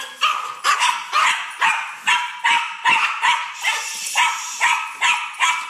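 Excited dog barking over and over, about two barks a second, with a high whine held between the barks.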